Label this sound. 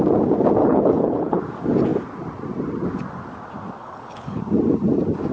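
wind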